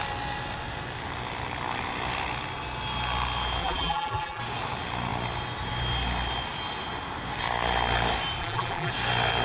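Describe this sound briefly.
Mikado Logo 600 SE electric radio-controlled helicopter in flight.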